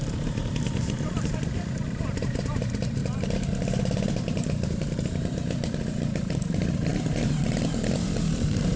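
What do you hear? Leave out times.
Trials motorcycle engines running near idle.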